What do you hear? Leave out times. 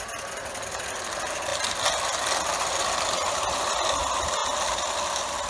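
Bassett-Lowke Enterprise live-steam 4-4-0 locomotive and its four wooden-bodied coaches running past on the garden railway track, a steady mix of steam exhaust and wheel clatter on the rails.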